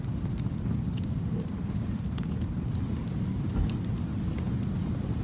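Wood logs burning in a fire pit, crackling with scattered sharp pops over a low steady rumble.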